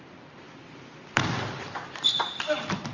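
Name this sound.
table tennis ball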